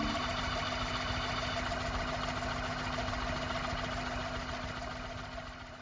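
The final sustained keyboard chord dies away in the first half-second, leaving a faint hiss with a low steady hum that fades out to silence at the very end.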